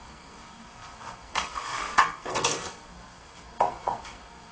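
Kitchen clatter from dishes and utensils being handled at a counter: a few short scrapes and rustles, then two quick knocks near the end.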